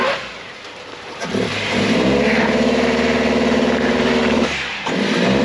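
Lifted Honda CR-V's engine revving under load as it crawls over rocks, in bursts: the revs drop away about half a second in, climb and hold steady for about three seconds, ease off, then rise again near the end.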